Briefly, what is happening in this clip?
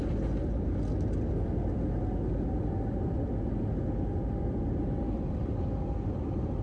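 Steady heavy rumble inside the cabin of an Airbus A321neo airliner around its landing.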